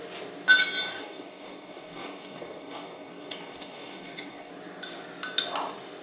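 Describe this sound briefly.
Metal spoon clinking against a ceramic plate while scooping food: several sharp clinks.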